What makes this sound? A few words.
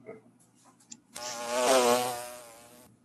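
microphone audio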